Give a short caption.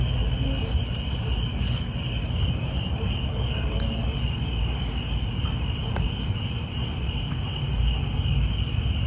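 Crickets chirping in a steady, continuous night chorus, over a low steady rumble.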